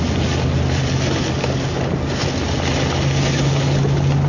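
Steady background hiss and a low hum, with faint scattered rustles of aubergine leaves and a plastic bag as the fruit is picked by hand.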